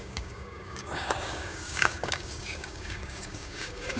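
A few scattered knocks and scuffs, with rustling, from a person climbing in through an opened window. The strongest knocks come about two seconds in and near the end.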